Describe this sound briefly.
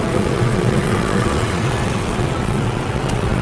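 Steady low vehicle rumble heard from inside a car's cabin.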